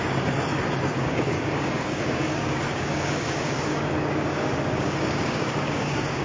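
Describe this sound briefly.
Freight cars of a Santa Fe train rolling past with a steady rumble.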